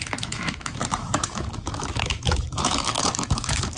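Foil blind-bag wrapper crinkling as it is handled: a dense, irregular run of crackles.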